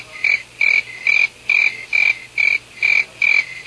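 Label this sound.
chirp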